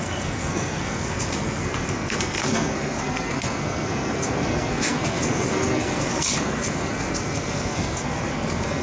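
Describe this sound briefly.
Steady mechanical hum of a truck-stop diesel fuel island, with scattered light clicks and knocks.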